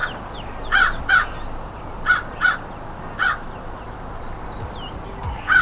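A crow cawing: about seven short, harsh caws, several coming in pairs, with a longer gap before the last one near the end. Faint calls of smaller birds sound in the background.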